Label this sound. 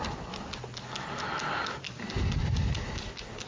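screwdriver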